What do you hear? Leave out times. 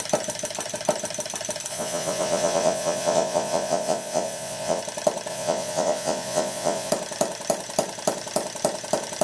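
Maier 1.5 cc vertical two-stroke model engine running on canned butane with piezo spark ignition. It makes a fast, steady mechanical clatter.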